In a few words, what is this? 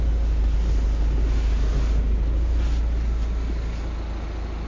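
car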